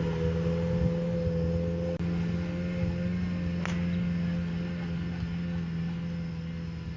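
A golf club strikes a teed-up ball with one sharp click about three and a half seconds in, over a steady droning hum that holds a low tone and a higher tone.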